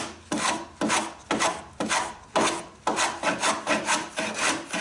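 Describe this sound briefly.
A hand tool shaving and scraping the strip ends at the stem of a wooden strip-built kayak model hull, fairing the ends before epoxy.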